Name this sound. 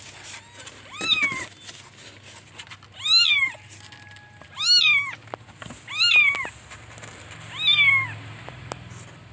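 kitten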